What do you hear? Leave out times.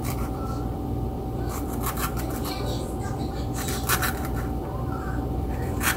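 Kitchen knife slicing a banana into pieces on a bamboo cutting board.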